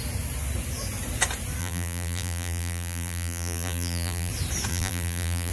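Steady low background rumble with a few sharp metallic clicks of a hand tool working at the oil filter, the clearest about a second in, and short high descending bird chirps scattered through.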